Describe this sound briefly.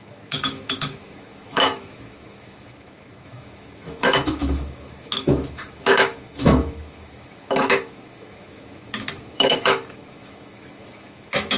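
Metal spoon clinking against a bowl and glass cups as crushed biscuit crumbs are scooped and spooned into the cups, about a dozen sharp clinks at irregular intervals.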